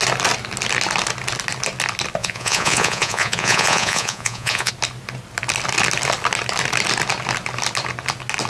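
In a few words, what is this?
paper rustling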